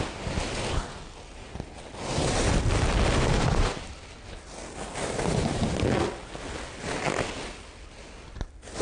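Clear plastic bubble wrap and air-pillow packing crinkling and crackling as it is handled and pulled out of a shipping crate. The sound comes in several bursts with quieter gaps between.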